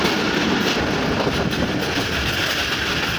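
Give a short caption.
Passenger train running along the track, loud and steady, heard from an open carriage doorway.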